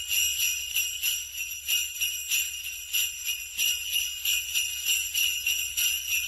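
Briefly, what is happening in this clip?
Sleigh bells jingling in a steady, rapid rhythm that never lets up.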